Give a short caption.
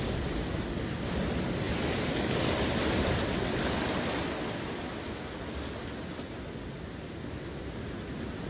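Ocean surf washing onto a beach, a steady rush of noise that swells and fades as waves break.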